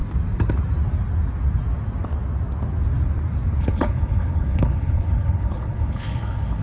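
Tennis racket striking the ball on a serve: one sharp pop about four seconds in, over a steady low rumble.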